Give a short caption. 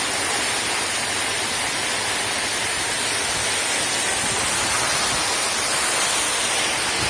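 Steady rush of water from a mountain stream and waterfall, an even, unbroken noise.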